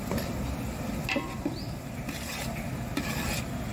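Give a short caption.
Onion and ginger-garlic paste sizzling steadily in hot oil in a large aluminium cooking pot, stirred with a long metal spatula that now and then knocks and scrapes against the pot.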